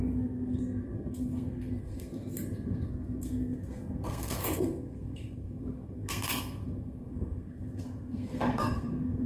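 Close-up eating sounds of cooked crab: three loud slurps and sucks as meat is drawn out of a crab claw shell, over many small clicks and cracks of the hard shell being handled and pulled apart.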